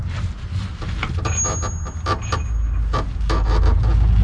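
Hand tools working bolts on the car's underside: a run of quick, irregular clicks and scrapes. A low rumble builds from about three seconds in.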